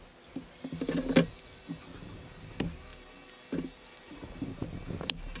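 Bonsai knob cutters biting off old branch stubs on a Japanese maple: several sharp snips, the loudest about one and a half seconds in.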